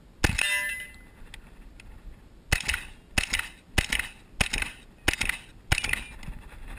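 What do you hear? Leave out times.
Gunfire: a shotgun's shots.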